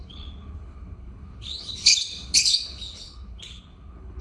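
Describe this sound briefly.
Two peach-faced lovebirds chirping in quick, high-pitched bursts, in irregular clusters with short pauses between them.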